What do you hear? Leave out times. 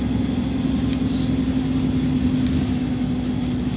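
Alexander Dennis Enviro300 single-deck bus heard from inside on the move: the diesel engine running under load with a high whine over it, the "hoover" sound, and the cabin rattling.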